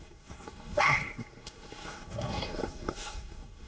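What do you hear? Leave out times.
Dogs fighting over food.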